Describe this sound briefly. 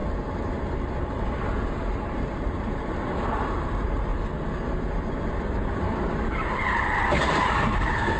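Steady road and engine noise from a moving car heard through a dashcam.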